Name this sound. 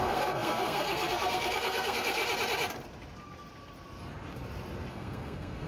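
engine starter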